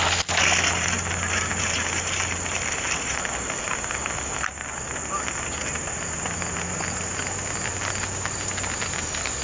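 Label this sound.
ambience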